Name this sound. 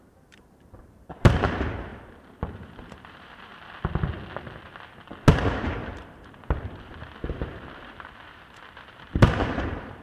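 fireworks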